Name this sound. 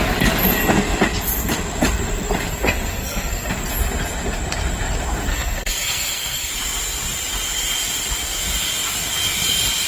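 crossing bell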